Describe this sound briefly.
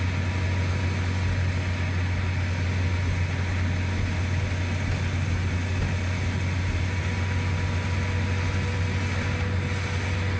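Mercedes-Benz OM936LA six-cylinder diesel of an articulated city bus running at motorway cruising speed, heard loud in the cabin through the open rear engine hatch as a steady deep drone.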